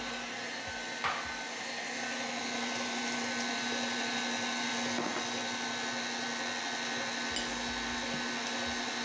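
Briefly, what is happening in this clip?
KitchenAid stand mixer running steadily with its paddle beater blending pumpkin purée and melted butter in a stainless steel bowl: a constant motor hum and whir, with a few light ticks.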